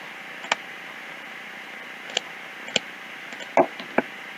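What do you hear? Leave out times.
Computer mouse clicking: about seven single sharp clicks at uneven intervals against near silence.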